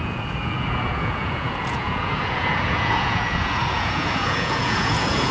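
F-35 fighter jet's engine heard on landing: a steady jet rush with a high whine that slowly falls in pitch.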